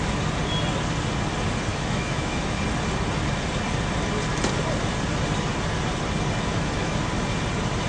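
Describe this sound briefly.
A parked fire engine running steadily, a constant loud drone with faint steady tones in it, and indistinct voices underneath.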